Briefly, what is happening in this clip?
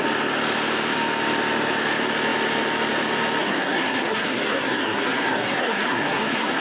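2004 Polaris Sportsman 600 ATV's twin-cylinder engine running steadily under load while pushing a snow plow.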